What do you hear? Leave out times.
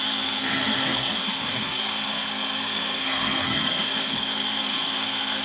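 CNC router spindle running steadily while a V-bit engraves lettering into a brass plate, with a steady high whine over the motor noise.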